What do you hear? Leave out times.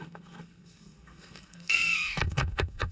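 Kitchen knife chopping carrot and garlic on a wooden cutting board: a few single knocks.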